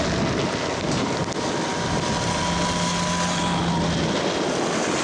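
Race escort motorcycles passing close by with engines running, over a steady rush of wind noise on the microphone.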